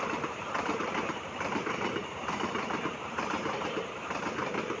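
Indian Railways express train passing at speed without stopping, its coaches rushing by with a steady rattle and clatter of wheels on the rails.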